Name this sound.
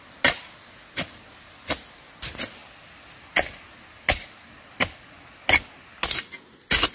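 knocking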